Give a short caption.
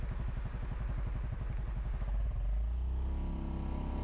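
Suzuki Burgman AN400 maxi-scooter's single-cylinder four-stroke engine, heard from the bike, low and evenly pulsing at slow speed.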